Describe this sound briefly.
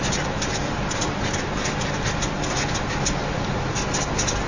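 Marker pen writing words on paper, heard as faint runs of short pen strokes with brief pauses between them. A steady low hum sits underneath.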